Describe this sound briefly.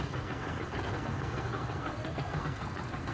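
Dahlonega Mine Train roller coaster train being pulled up a chain lift hill.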